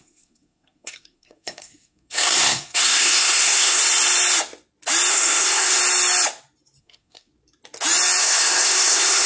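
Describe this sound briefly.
Cordless power driver backing out screws.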